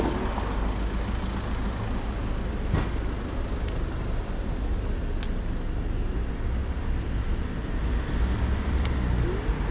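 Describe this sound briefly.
Wind buffeting the camera microphone and tyre rumble from an electric scooter riding along a city street, with car traffic around.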